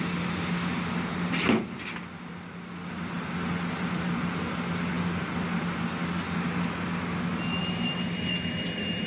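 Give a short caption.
Diesel passenger train heard close up: a steady low engine hum.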